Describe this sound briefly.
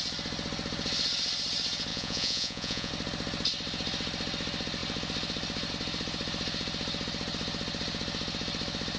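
Table circular saw driven by a belted single-cylinder diesel engine running steadily, its blade screaming as it rips lengthwise through coconut-wood beams.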